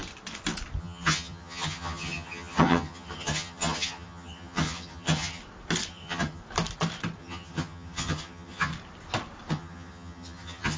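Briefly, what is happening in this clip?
A dove pecking at seed and food scraps on feeding trays.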